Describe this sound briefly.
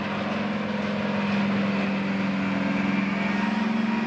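Heritage diesel locomotive approaching and passing under power with a rake of coaches. Its engine runs at a steady low note.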